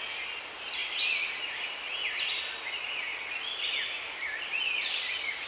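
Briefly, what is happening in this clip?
Wild birds singing and calling, with several short chirps, slurred whistles and trills overlapping, over a steady outdoor hiss.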